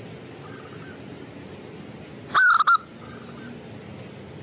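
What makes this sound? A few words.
dove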